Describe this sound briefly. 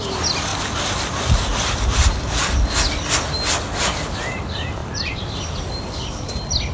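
Bare hands rubbing wet paint across a stretched canvas, a scratchy rubbing in repeated strokes.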